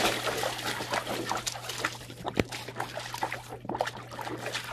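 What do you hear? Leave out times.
Water splashing and sloshing in a plastic kiddie pool as a dog stomps and paws in it.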